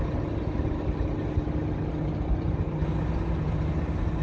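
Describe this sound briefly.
Diesel engine of a Renault Lander 460 truck idling steadily with an even hum.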